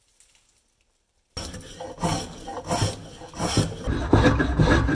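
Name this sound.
spokeshave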